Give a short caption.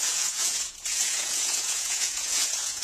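Butter paper crinkling and rustling as hands fold it over and press the warm jaggery-and-sesame mass inside it.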